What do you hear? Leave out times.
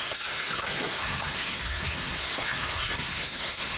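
Hands washing food in shallow stream water.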